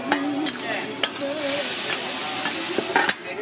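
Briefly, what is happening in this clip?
Water hitting a hot flat-top griddle, hissing and sizzling around razor clams, with many sharp metallic clicks.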